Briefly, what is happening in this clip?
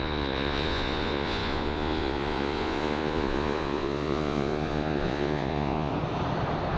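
MD-80-series twin-jet airliner flying low on approach, its engines running with a steady jet rumble.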